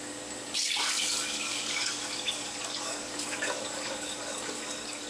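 Red sorrel drink poured from a stainless steel stockpot into a glass pitcher. The stream starts splashing in about half a second in, loudest at first, then runs on more quietly as the pitcher fills.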